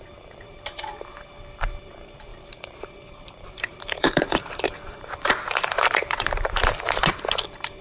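A tabby cat chewing crunchy food: a quick run of crisp crunches starts about three and a half seconds in and goes on for about four seconds, after a few scattered clicks.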